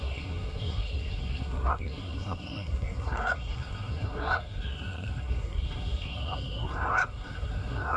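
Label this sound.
goose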